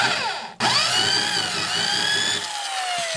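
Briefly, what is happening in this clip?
Corded electric drill spinning a rubber decal-eraser wheel against a truck door. It starts in two short bursts.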